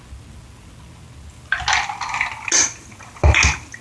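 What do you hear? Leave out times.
Close-miked eating sounds.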